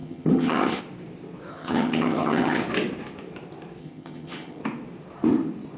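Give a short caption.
Thick white emulsion paint poured from one plastic bucket into another, with several sudden knocks and scrapes of the plastic buckets being handled.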